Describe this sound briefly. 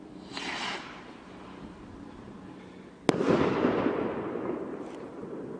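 A firework rocket goes up with a short hissing whoosh.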